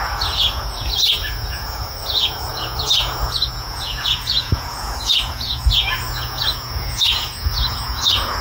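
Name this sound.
animal call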